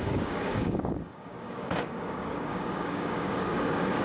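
Portable air conditioner running with a steady humming whir, making what the owner calls weird noises, cause unknown to him. A single sharp knock about two seconds in.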